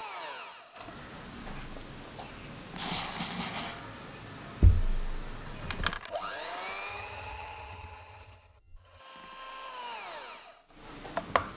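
Electric hand mixer whipping egg whites and sugar toward stiff peaks in a glass bowl, in several short runs. In each run the motor's whine rises, holds and falls away. There is a loud low thump about four and a half seconds in and a few sharp clicks near the end.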